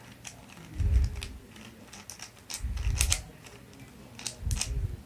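A plastic 5x5 Rubik's cube being turned by hand: quiet clicks of the layers snapping round, in three short flurries, each with a soft thump of the cube shifting in the hands.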